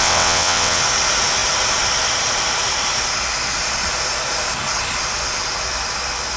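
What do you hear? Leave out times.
Leftover refrigerant hissing out of the air-conditioning line as the expansion-valve fitting is loosened.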